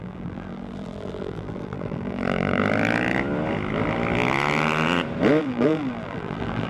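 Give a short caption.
Dirt bike engine running under way, its revs rising and falling as the bike is ridden.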